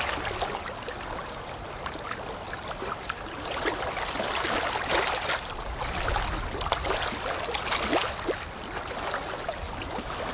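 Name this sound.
aquarium water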